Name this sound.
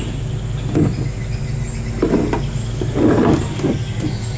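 plastic jerrycan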